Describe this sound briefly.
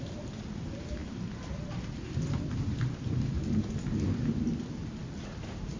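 Steady rain hiss with thunder.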